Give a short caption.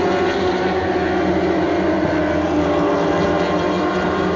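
A pack of superbike racing motorcycles at speed, several engine notes sounding together, steady and loud.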